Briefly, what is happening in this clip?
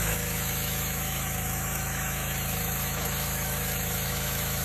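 Pressure washer running, its wand spraying a jet of water against a boat hull.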